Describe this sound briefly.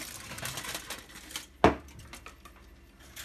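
Aluminium foil crinkling as it is handled and pulled off a loaf mould.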